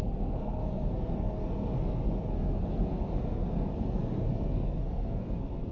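Loud, steady rumble of road and wind noise inside a car cabin at high speed, strongest in the low end, with a faint thin whine over the first half.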